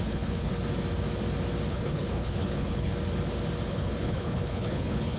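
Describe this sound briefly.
Iveco Crossway bus engine running steadily under way: a low drone with a constant thin whine through it.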